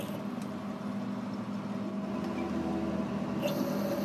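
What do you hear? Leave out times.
Metal lathe running with a steady hum from its motor and gearing while a tool bar cuts an internal thread in the bore of a spinning steel part.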